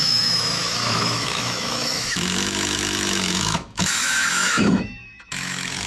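Cordless drill running into a wooden board: one long run of about four seconds, its motor pitch rising and dropping toward the end as it bites, then three shorter bursts.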